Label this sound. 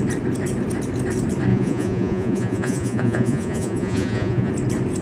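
scissors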